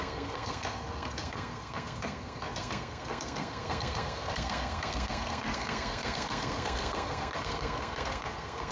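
LGB large-scale model train running on its track, its wheels clicking and rattling over the rails in a steady run of irregular clicks.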